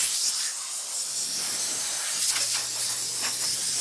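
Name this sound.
water spray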